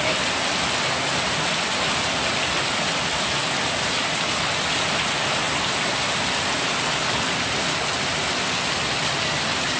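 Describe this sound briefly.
Heavy rain pouring down in a steady, even hiss, with sheets of water streaming off the edge of a corrugated roof.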